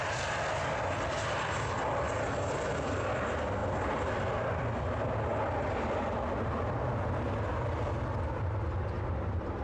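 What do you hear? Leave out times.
Dassault Falcon 20 business jet's twin turbofans run at high power for take-off: loud, steady jet noise.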